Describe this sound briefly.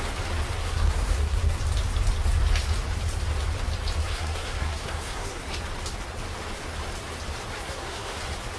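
Thunderstorm: steady rain with scattered drop ticks, and two long rolls of thunder.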